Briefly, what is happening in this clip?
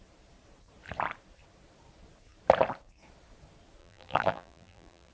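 Close-miked gulping.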